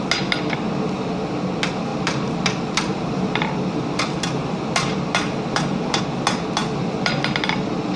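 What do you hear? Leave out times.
Blacksmith's hammer striking a red-hot bar on the anvil to bend the curve of a shepherd's hook.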